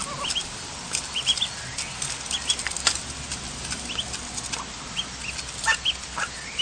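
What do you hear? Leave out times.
Ducklings peeping in short high notes as they feed, with frequent small clicks of their bills pecking at crumbled feed on a plate.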